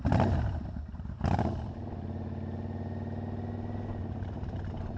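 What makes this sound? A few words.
motorcycle engine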